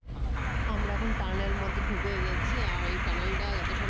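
Steady road and engine rumble heard from inside a moving car, starting after a brief silence, with people's voices talking over it.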